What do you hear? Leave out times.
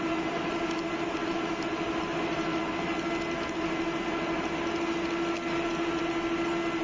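D51Y-1000 ring rolling machine running as it rolls a ring: a loud, steady mechanical drone carrying several steady tones.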